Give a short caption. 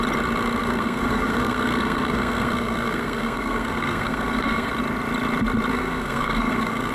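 Yamaha Ténéré adventure motorcycle's engine running steadily while riding a rough dirt track.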